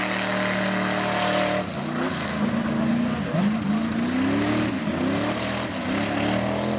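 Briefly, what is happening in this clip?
Mega mud Jeep's engine revving hard under load in the mud, its pitch dropping sharply and climbing again several times.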